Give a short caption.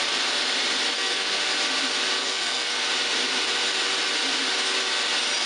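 Angle grinder fitted with a Graff Speedcutter carving wheel.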